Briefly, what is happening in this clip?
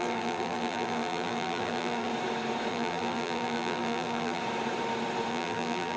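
Bosch Universal stand mixer running at a steady pitch, its motor whining as the wire whisks beat egg yolks and a slow drizzle of olive oil into mayonnaise.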